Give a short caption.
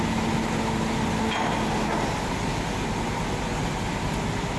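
Heavy diesel engines of trucks and a mobile crane running steadily.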